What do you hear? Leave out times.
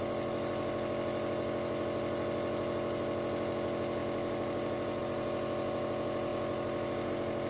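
Small airbrush compressor running with a steady electric motor hum, with a steady hiss of air over it.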